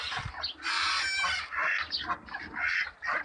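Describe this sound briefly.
Backyard chickens and ducks calling, a steady run of short, repeated chirps and clucks.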